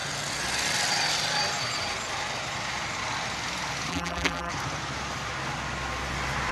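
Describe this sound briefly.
Road traffic: motorcycles and other vehicles passing, a steady wash of engine and tyre noise that swells as vehicles go by.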